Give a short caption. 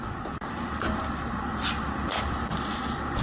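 Kitchen handling sounds: scattered clicks and knocks as a plastic tray of minced meat is handled and the meat goes into a stainless steel mixing bowl.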